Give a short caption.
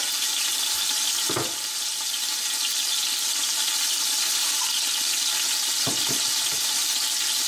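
Seasoned fish frying in hot oil in a skillet under a glass lid: a steady sizzle with several scattered pops of spattering oil.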